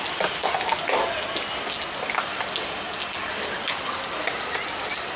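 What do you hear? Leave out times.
Heavy rain falling on a concrete rooftop: a steady hiss dotted with many sharp drop clicks.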